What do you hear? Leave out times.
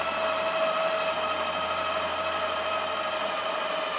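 Cordless drill running steadily under load, boring a hole through the pipe held in the vise.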